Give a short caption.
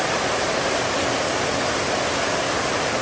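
Steady roar of a large waterfall, an even rush of falling water with no break.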